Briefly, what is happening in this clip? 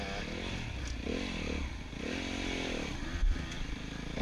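Enduro motorcycle engine running and revving up and down, with two marked rising-and-falling rev sweeps.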